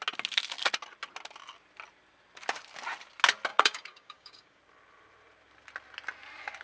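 A car tyre rolling over and crushing a small globe toy: bouts of sharp crackling and crunching, in three bursts, one at the start, one around three seconds in and one around six to seven seconds.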